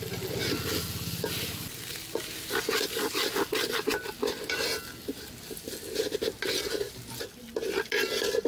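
A metal ladle stirring and scraping rice and moong dal around a metal cooking pot, with irregular knocks and scrapes against the pot's sides and base over a sizzle of the grains frying in oil.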